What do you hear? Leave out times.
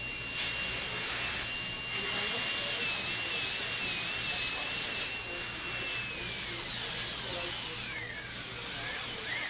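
Dental drill handpiece whining at a high pitch as its bur grinds and trims a tooth-coloured temporary bridge held in the fingers.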